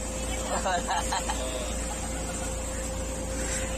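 Small motor boat's engine running steadily while under way, a low rumble carrying a constant whine.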